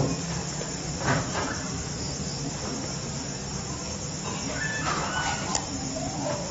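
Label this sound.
ambience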